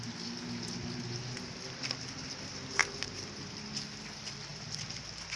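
Hail shower: a steady patter of rain and hailstones, with scattered sharp ticks of stones striking and one louder tick about two and a half seconds in.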